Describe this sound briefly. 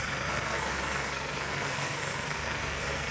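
Air-ambulance helicopter running on the ground at take-off power: a steady high turbine whine over the main rotor's rapid throb and the rush of the downwash.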